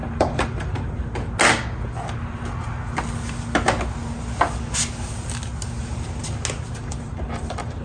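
Plastic side fairing panel being pressed onto a Kawasaki Z H2: a string of light plastic clicks and taps, with one loud, sharp snap about one and a half seconds in.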